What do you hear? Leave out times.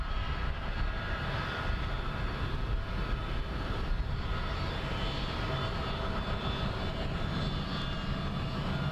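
Boeing 757 freighter's twin jet engines running at taxi power: a steady rumble with a faint whine, the airliner rolling slowly along the runway.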